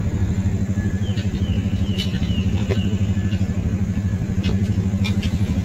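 An engine idling steadily with a low, even rumble. Faint high chirps come in around the middle, along with a few light clicks.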